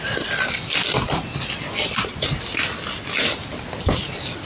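Snow slime made with artificial snow and shaving foam being kneaded and squeezed in rubber-gloved hands: faint, irregular squishing and crackling with several sharp little pops.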